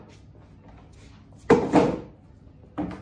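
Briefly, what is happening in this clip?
Plastic stacking chairs pulled off a stack and set down on a tiled floor.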